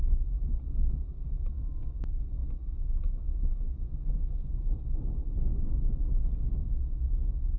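Steady low rumble of a car driving slowly along a rough unpaved forest road, heard from a dashcam inside the cabin, with one sharp click about two seconds in.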